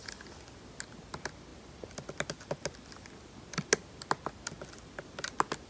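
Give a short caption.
Fingers typing on a MacBook's keyboard: faint, irregular key clicks in short runs with pauses between them.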